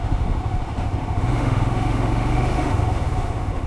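Royal Enfield Himalayan's single-cylinder engine running while riding, heard from the bike's own camera. The engine note grows stronger for about a second and a half in the middle.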